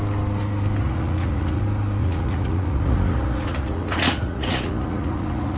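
Steady low hum with two sharp knocks about half a second apart a little past three and a half seconds in, as the engine hanging from the hoist chain is nudged into place in the engine bay.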